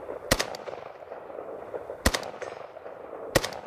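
Three single shots from a short-barrelled 7.62x39 AK-pattern pistol fitted with a four-piece muzzle brake. They are fired at a slow, even pace, about a second and a half apart, and each sharp report trails off in a brief echo.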